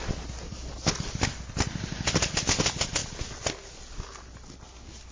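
Paintball markers firing: a few single shots about a third of a second apart, then a fast burst of about nine shots in roughly a second around the middle, and one last shot.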